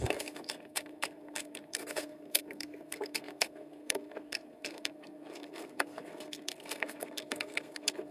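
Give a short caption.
Handling noise from a child's car seat being taken apart: rustling fabric and an irregular clatter of clicks and rattles from its plastic shell and metal buckles and straps, over a steady low hum.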